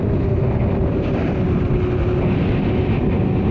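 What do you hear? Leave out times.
Sport-bike engine running at steady high revs under way.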